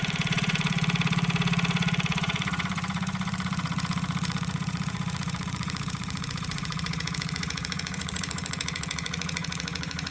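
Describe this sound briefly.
Small Opitec brass model steam engine running steadily, its flywheel spinning.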